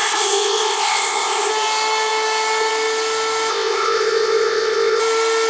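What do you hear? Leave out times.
Corded Dremel rotary tool running at high speed, cutting an access hole through a fiberglass patch panel and rusty floor pan to reach a body-mount cage nut: a steady high whine over a gritty hiss.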